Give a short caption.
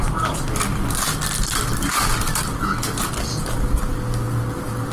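Stack of glossy trading cards being flipped through by hand: irregular light clicks and snaps of card against card.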